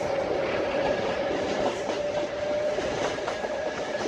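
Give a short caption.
SuperVia Série 500 electric multiple unit running at speed, heard from the car's side window: continuous rail rumble with a steady whine and a few sharp clacks from the wheels.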